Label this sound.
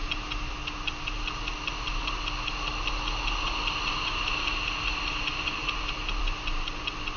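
watch movement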